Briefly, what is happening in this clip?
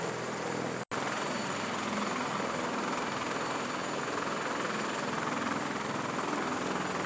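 CH-53E Super Stallion heavy-lift helicopter running on the ground with its rotors turning: a steady rush of rotor and turbine noise with a constant high turbine whine from its three turboshaft engines.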